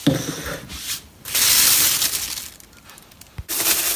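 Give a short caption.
Ground pepper shaken from a shaker over raw shrimp in a plastic colander: scattered light clicks and taps.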